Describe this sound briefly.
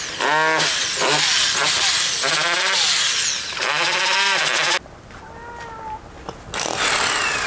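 Electric demolition hammer chiselling into a stone wall in stop-start bursts, its motor pitch rising and falling.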